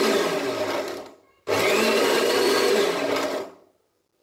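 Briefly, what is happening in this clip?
Electric mixer grinder with a steel jar run in short pulses, chopping tomatoes coarsely.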